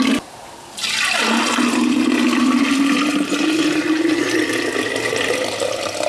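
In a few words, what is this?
milking machine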